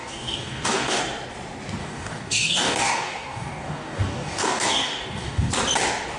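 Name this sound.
squash rally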